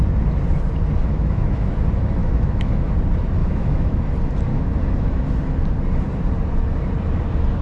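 Volvo FH 460 truck on the move: a steady low diesel drone with road noise, at an even level.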